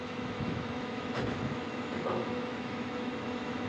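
Plastic injection moulding machine running with a steady hum. Two brief knocks come about one and a half seconds in and again just under a second later.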